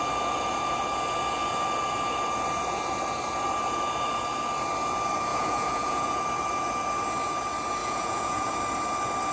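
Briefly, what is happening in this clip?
LDK 1200 W electric heat gun blowing hot air, its fan running steadily with a high whine.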